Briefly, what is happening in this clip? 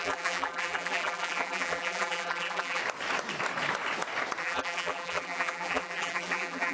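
Audience applauding: a room of people clapping loudly and steadily.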